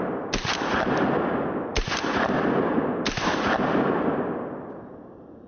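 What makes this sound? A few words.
pistol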